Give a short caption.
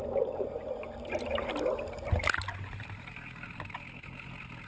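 Water rushing and gurgling over a waterproof action-camera housing as it goes under the lake surface alongside a moving boat.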